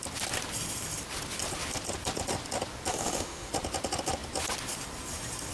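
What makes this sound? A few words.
fishing reel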